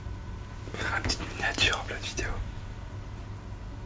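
A man whispering for about a second and a half, starting about a second in.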